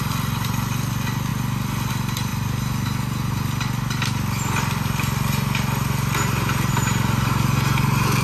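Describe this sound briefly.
Small riding lawn mower engine running steadily under load as it cuts tall, dense grass, growing louder as the mower comes closer, with a few scattered sharp clicks.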